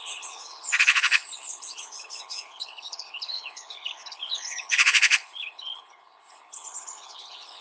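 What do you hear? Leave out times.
Birds chirping.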